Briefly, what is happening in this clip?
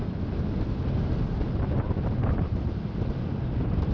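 Jet boat under way on a river: its 6.2-litre V8 engine runs steadily under heavy wind buffeting on the microphone and rushing water, with spray coming over the bow.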